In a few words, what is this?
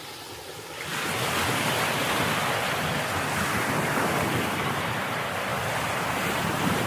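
rushing noise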